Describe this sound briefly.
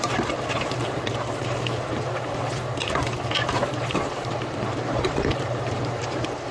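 A cooking utensil stirring shredded cabbage into a pot of soup broth, with a few short knocks and scrapes against the pot.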